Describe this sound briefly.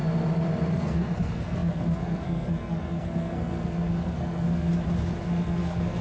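Interior of a Scania L94UB single-deck bus on the move: the engine's steady drone, shifting in pitch a few times as the bus changes speed.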